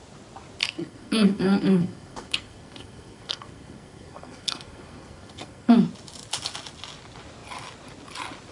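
Crackers topped with crab salad being bitten and chewed, with scattered crisp crunches.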